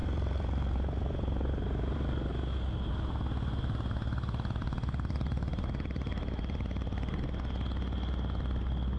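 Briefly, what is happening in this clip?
Steady low rumble of a moving road vehicle's engine and tyres, heard from inside the vehicle, with a thin high-pitched whine held at one pitch over it.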